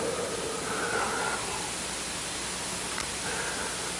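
Steady hiss of room tone and recording noise in a pause, with faint tones that come and go and a single sharp click about three seconds in.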